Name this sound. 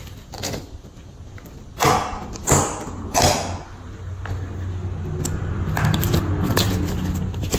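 slime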